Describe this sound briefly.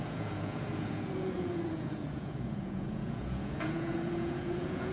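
JCB 435S loading shovel's diesel engine working a silage clamp. The revs rise and fall as it drives up the heap, backs off and climbs again.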